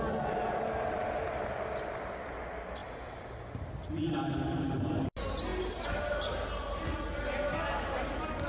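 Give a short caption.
Basketball game sound in an indoor arena: a ball bouncing on the hardwood court amid players' voices and shouts echoing in the hall.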